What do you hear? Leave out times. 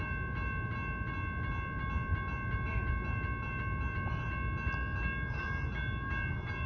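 Railroad grade-crossing warning bell ringing steadily and continuously, over the low rumble of an approaching train.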